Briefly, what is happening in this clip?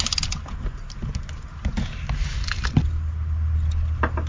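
Metal tools clinking and rattling in a cramped engine bay as a socket and extension work loose a spark plug on a Subaru boxer engine, with scattered sharp clicks.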